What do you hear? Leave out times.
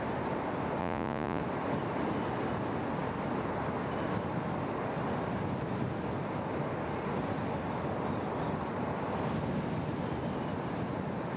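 A car driving along a city street: steady tyre and road noise with the car's engine, in traffic.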